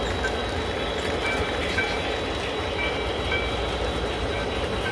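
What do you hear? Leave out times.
Model trains running on layout track: a steady rolling rumble with many brief high-pitched squeaks from wheels on the rails.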